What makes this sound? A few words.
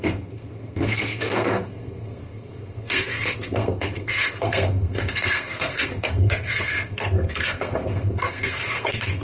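spoon stirring pot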